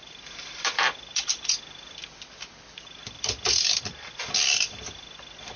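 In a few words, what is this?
cordless drill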